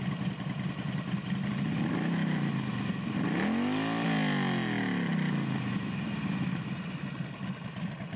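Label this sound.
motorcycle engine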